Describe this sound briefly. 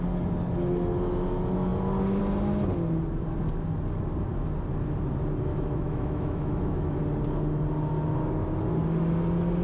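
Ferrari GTC4Lusso T's 3.9-litre twin-turbocharged V8 pulling through the gears.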